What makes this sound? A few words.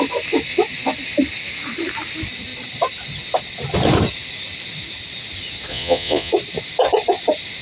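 chicken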